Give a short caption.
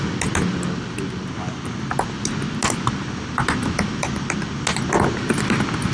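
Typing on a computer keyboard: irregular keystrokes, some louder than others, with short pauses between bursts.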